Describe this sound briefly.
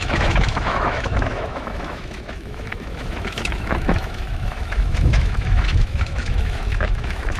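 Mountain bike riding fast downhill on a trail: tyres rolling over the ground with frequent rattles and clicks from the bike over bumps, and gusty wind rumbling on the camera's microphone.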